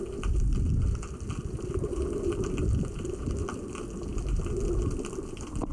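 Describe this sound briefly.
Underwater sound of small rocks rolling across the sea floor in the current: a steady crackling hiss.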